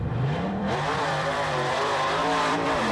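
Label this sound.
car engine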